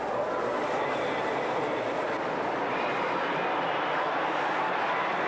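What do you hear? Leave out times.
A pack of two-stroke supercross motorcycles racing, their engines revving hard together.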